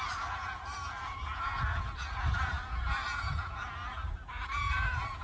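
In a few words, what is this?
geese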